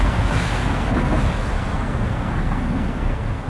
Bolton Hill, Baltimore, MD, USA - Park at night
Recorded using onboard zoom H4n microphones. Some crickets and traffic sounds.
23 October, 21:15